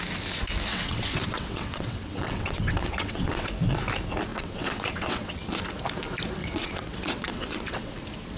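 Close-up mouth sounds of a person chewing a mouthful of food: irregular soft wet clicks and smacks, thinning out near the end as she sips from a mug.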